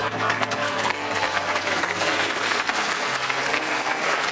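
An audience applauding: a dense, steady crackle of many hands clapping, with a murmur of voices under it.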